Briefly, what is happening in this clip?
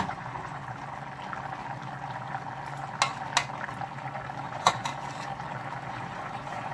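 Water bubbling steadily in the bottom of a pot under raw chicken pieces, with about eight sharp clicks of metal tongs knocking against the plastic bowl and the pot as drumsticks are picked up and moved.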